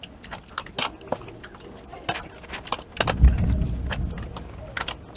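Metal spoon clinking and scraping on a ceramic plate as pieces of chocolate cake are cut and scooped, in scattered sharp clicks. A brief low thud comes about three seconds in.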